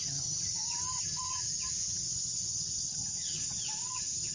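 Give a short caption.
Steady high-pitched insect drone, like cicadas in tropical forest.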